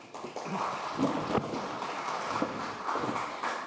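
Audience applauding in a hall, the clapping swelling in about half a second in and carrying on steadily.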